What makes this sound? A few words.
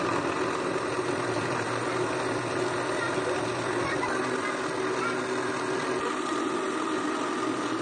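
blender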